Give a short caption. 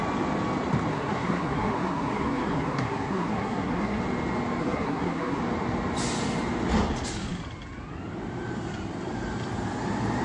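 Autocar ACX front-loader garbage truck with compressed natural gas power running at idle, with a steady hydraulic whine. Trash carts bang against the container on the forks several times as a worker empties them by hand.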